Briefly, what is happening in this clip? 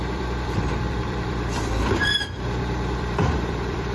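Diesel engine of a Labrie Expert split-body side-loading garbage truck running steadily while its hydraulic cart tipper lifts and dumps trash carts into the hopper, with repeated knocks and clangs of carts and tipper arm and short hisses.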